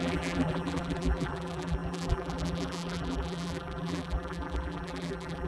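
Wind buffeting the microphone over a steady wash of ocean surf, with one brief thump a little over two seconds in.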